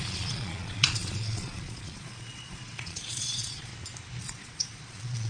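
Potato patties being laid into a frying pan with a little oil: two light knocks, one at the start and one about half a second in, and faint sizzling.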